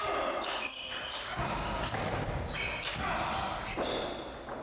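Table tennis rally: the celluloid ball knocking back and forth off the rubber bats and the table, among short high squeaks.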